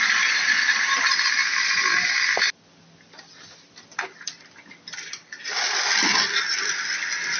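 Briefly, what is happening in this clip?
Motorized toy train engines whirring along plastic track, a steady whine of small motors and gears.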